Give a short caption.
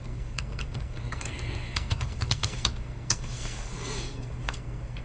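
Typing on a computer keyboard: irregular runs of key clicks with short pauses, over a steady low hum.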